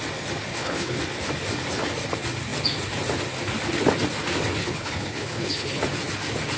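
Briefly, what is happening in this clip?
Wide bristle paintbrush scrubbing foamy cleaner back and forth over a car's painted metal hood: a steady, fast scratching of bristles on wet paint, with a few sharper clicks. The brush is working a dish-soap and floor-cleaner mix into yellowed white paint to lift the discoloration.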